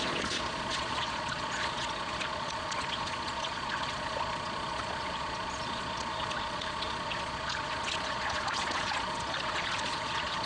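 Small splashes and trickling water at the river's edge as hands work in the shallows, landing a grayling. The splashes come in two busy spells, about half a second in and again toward the end, over a steady background hiss.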